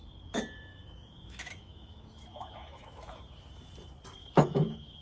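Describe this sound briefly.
Insects chirping in a steady, regular high pulse, with scattered sharp knocks and clicks over it, about half a dozen of them loud.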